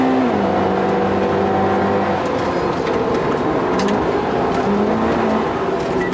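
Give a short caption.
Toyota GT86's flat-four engine heard from inside the cabin, driven hard on track through its automatic gearbox.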